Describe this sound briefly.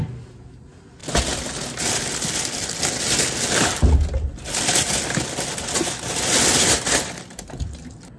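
Plastic shopping bag rustling and crinkling as groceries are taken out.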